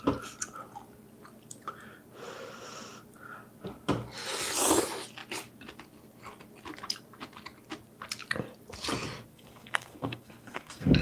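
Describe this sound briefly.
Person eating pho close to the microphone: chewing and biting.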